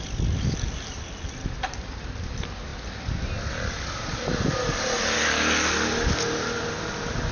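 A motor scooter passing close by: its engine note swells to its loudest a little past halfway, then fades. Underneath runs a low wind rumble on the microphone of a moving bicycle.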